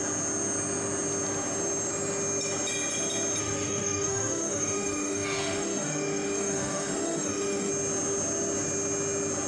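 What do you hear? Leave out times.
1.5 kW CNC router spindle motor running at speed with a steady whine, as the machine engraves a double-color plastic board.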